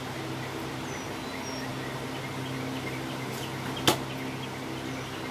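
A single sharp thunk of a heavy 14-inch Bowie throwing knife, thrown with two spins, striking the wooden target round, about two-thirds of the way through, over a steady low hum.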